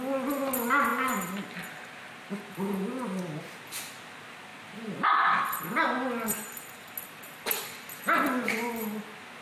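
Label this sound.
dog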